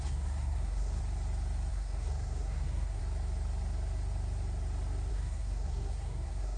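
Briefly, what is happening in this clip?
Volkswagen Golf R's turbocharged 2.0-litre four-cylinder engine idling steadily after being started.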